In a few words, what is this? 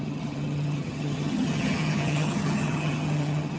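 passenger train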